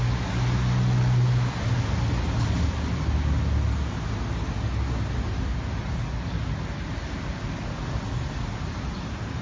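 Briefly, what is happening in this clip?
Road traffic noise: cars passing, a steady hiss with a low rumble that swells and fades as each vehicle goes by.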